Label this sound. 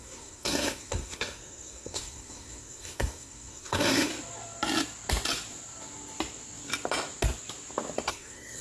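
rooster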